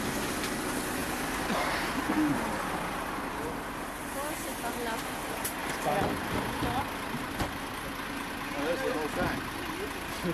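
City bus running, a steady hum that eases off partway through, with indistinct voices of people nearby.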